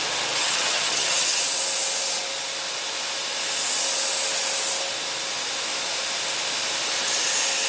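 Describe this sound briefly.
Belt grinder running steadily while a wooden axe handle is pressed to its coarse sanding belt in about five short passes, each a louder hiss of wood being ground away. The handle's end is being slimmed to fit the axe's eye.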